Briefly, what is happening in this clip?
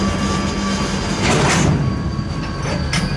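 Freight train moving, with a steady low rumble and sharp metallic clanks from the cars.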